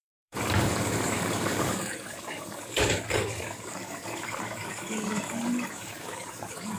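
Arbi (taro root) curry simmering in its gravy in a pot on the stove, bubbling steadily. Two quick knocks sound about three seconds in.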